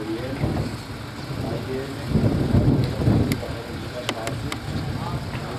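People talking in the background, with a loud low rumble starting about two seconds in and lasting about a second, then a few sharp ticks.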